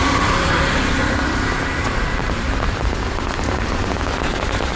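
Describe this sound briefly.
Steady rain on a wet street with light traffic going by: motorcycles and three-wheeled auto-rickshaws whose tyres hiss on the soaked road.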